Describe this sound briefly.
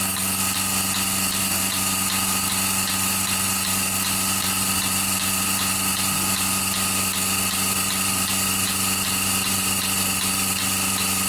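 Milking machine running while milking a cow: a steady motor hum from the vacuum pump with regular clicking from the pulsator.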